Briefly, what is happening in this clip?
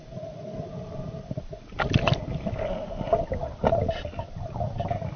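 Muffled underwater gurgling and water movement heard through a camera's waterproof housing.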